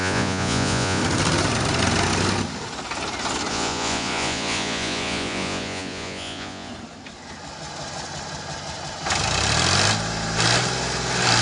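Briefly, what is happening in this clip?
Diesel tractor engines running.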